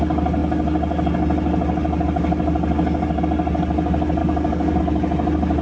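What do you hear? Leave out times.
Fishing trawler's engine and deck machinery running in a steady, even drone as the winch hoists the net's fish-filled cod-end aboard.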